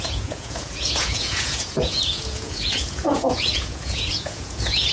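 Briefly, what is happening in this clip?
Free-range chickens, hens and roosters, clucking now and then in short, scattered calls.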